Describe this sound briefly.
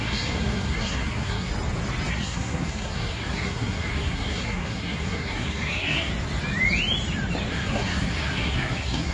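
Shallow forest stream flowing over its bed, a steady rushing hiss. Birds call over it with short rising chirps.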